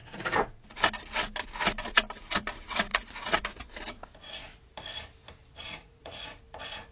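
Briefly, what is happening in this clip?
Hand tools cutting an oak mallet handle: uneven, scraping strokes of a spokeshave shaving the wood.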